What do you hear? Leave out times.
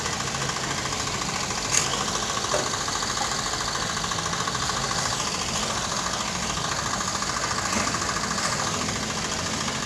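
Small engine of concrete-pouring machinery running steadily with a fast, even pulse.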